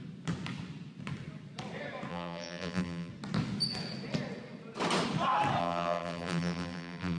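A basketball is dribbled on a hardwood gym floor, bouncing sharply again and again, with short high sneaker squeaks. About five seconds in, people shout loudly.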